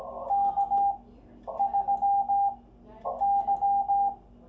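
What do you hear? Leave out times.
Amateur radio CW station: receiver hiss through a narrow CW filter.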